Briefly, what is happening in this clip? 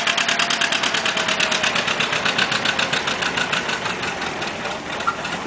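Classic John Deere tractor engine working under load as it pulls a weight-transfer sled.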